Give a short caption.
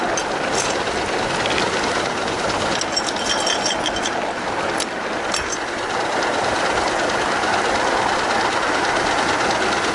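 A 1-inch-scale Little Engines Pacific live steam locomotive running along the track, heard from the riding car: a steady, dense mix of steam exhaust and wheels on rail.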